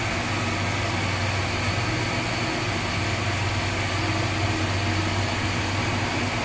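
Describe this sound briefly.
Steady, loud machinery noise of a tugboat engine room: running machinery and ventilation blowers, with a deep steady hum underneath.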